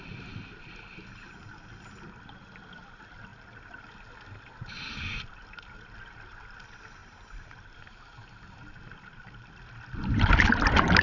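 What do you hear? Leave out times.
Scuba regulator breathing heard underwater.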